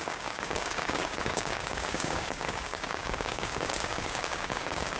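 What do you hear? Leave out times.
Steady rain on a tent, heard from inside: a dense patter of drops hitting the tent fabric and its clear plastic window.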